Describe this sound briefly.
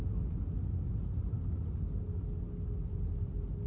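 Cabin noise of an Airbus A321-231 rolling along the runway after touchdown: a loud, steady low rumble from the wheels and engines.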